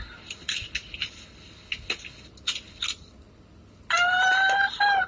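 Light crinkling and clicking of a small plastic packet being handled and opened by fingers. About three and a half seconds in, a high, drawn-out cry about a second long that holds its pitch and breaks briefly near its end.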